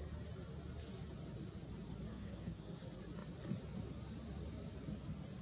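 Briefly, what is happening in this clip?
Steady high-pitched drone of an insect chorus.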